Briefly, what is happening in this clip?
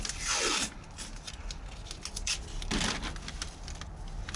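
Masking tape being pulled off the roll, torn and pressed onto the car's sheet-metal inner wing: a run of crackles and taps with several louder ripping pulls.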